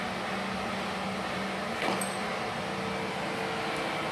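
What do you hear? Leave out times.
Multipro MMAG 600 welding machine switched on and idling, not welding: a steady fan-like hum with a constant low tone.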